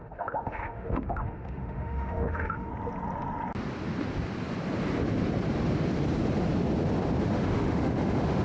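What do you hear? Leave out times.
Seawater and breaking surf.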